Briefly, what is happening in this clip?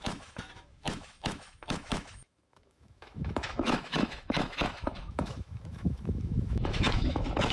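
Pistol shots fired fast in quick pairs and strings.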